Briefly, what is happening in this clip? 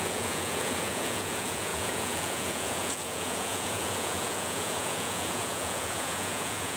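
Fast, shallow, rocky stream rushing loudly and steadily around the legs of a person wading in it.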